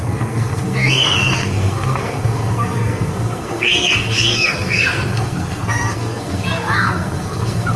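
A baby monkey squeaking in short high calls that rise and fall in pitch: one about a second in, three in quick succession around four seconds in, and a few fainter ones later. A steady low hum runs underneath.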